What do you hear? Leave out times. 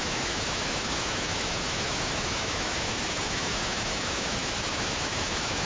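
Television static: a loud, steady, bright hiss of white noise, unchanging, with no tone or break.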